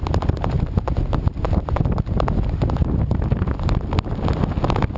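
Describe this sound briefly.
Wind blasting across the microphone of a camera worn by a skydiver under an open parachute canopy: a loud, steady rushing rumble with a rapid crackle of buffeting.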